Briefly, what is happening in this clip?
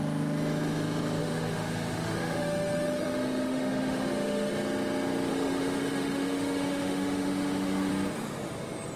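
A 1988 GMC Brigadier dump truck's turbocharged Detroit Diesel 6-71 two-stroke engine, heard from inside the cab, pulling up through the gears. Its pitch climbs in each gear and drops back at each of several shifts of the 13-speed Eaton transmission. A high turbo whistle rises with the revs and falls away at every shift.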